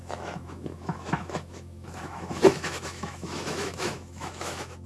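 Leatherette seat cover with foam padding rustling and rubbing as it is stretched by hand over a cable reel, with scattered small clicks and one sharper knock about two and a half seconds in.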